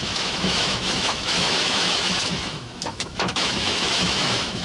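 Wind-driven heavy rain and hail from a microburst pounding on a car's windshield and body, heard from inside the cabin. A dense, steady downpour that eases briefly about three seconds in, with a few sharp strikes.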